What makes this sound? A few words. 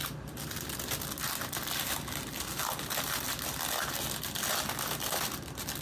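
plastic bag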